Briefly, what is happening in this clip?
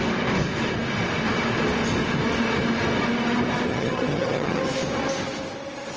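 ÖBB class 4020 electric multiple unit running past, its wheels clicking over the rail joints.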